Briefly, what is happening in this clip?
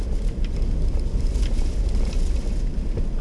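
Steady low road and engine rumble inside the cab of a 2018 Mitsubishi Triton HDX pickup on the move.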